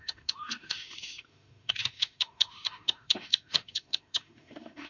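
Rapid, regular clicking or tapping, about five a second, in two runs broken by a short pause about one and a half seconds in. It comes from a hand eel-fishing rod being worked to jiggle a baited line in a paddy-bank burrow (urek-urek) to lure an eel to bite.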